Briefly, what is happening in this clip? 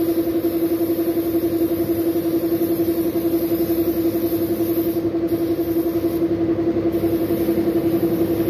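Paint spray gun hissing in passes, its air cutting off and starting again several times, over the steady hum of an air compressor.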